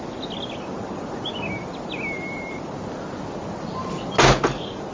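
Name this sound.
door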